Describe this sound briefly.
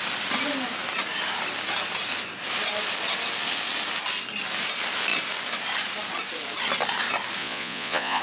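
Shredded cabbage, noodles and beef sizzling on a flat iron griddle (teppan) while two metal spatulas chop and toss them, with sharp clicks and scrapes of the spatulas on the plate.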